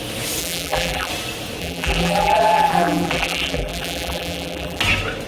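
A spoon stirring curry in a pot, with coconut milk and water just added to the fried spice paste: a low sizzle throughout, and the spoon knocking against the pot several times. About halfway through comes a brief squeal that rises and then falls in pitch.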